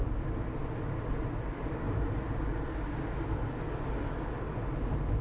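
Steady engine and tyre road noise heard from inside a moving car's cabin.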